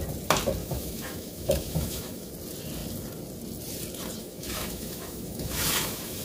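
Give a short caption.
Thick purple yam jam (ube halaya) being stirred in a pan.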